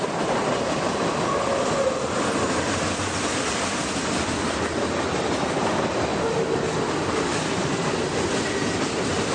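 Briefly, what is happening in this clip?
Freight train of tank cars and covered hoppers rolling past close by, a steady loud rumble with the wheels clicking over the rail joints.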